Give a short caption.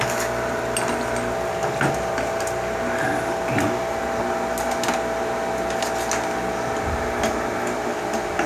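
Hands handling test gear and wiring: scattered light clicks and taps.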